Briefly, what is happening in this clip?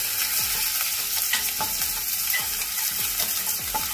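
Hot oil sizzling steadily as crushed ginger and garlic fry with cumin and mustard seeds in a tempering (tadka) in a stainless steel pot. A slotted spatula stirs and scrapes the pot, with scattered pops and clicks, while the sizzle slowly eases.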